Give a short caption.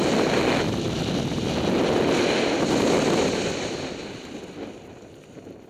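Wind rushing over a skier's camera microphone during a downhill run, mixed with the hiss of skis on snow.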